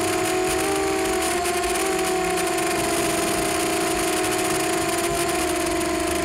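QAV250 quadcopter's brushless motors and propellers whining steadily at a nearly constant pitch, heard close up through the onboard Mobius camera, with wind hiss over the microphone.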